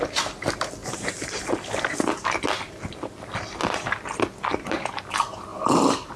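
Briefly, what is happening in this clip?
Close-miked biting and chewing of chili-and-sesame-coated chicken legs: irregular crunches and wet chewing clicks, picked up by a clip-on microphone near the mouth.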